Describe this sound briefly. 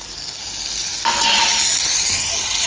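Ground coconut paste and rinse water poured into hot tempering oil in a clay pot, sizzling.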